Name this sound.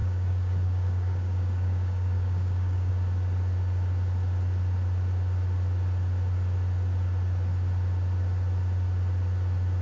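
hum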